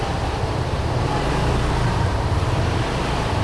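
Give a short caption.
Steady low rumble of vehicle traffic in an underground parking basement, without clear single events.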